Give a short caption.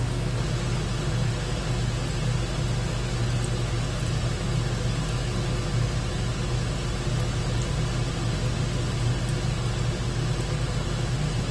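Steady low mechanical hum that holds level throughout.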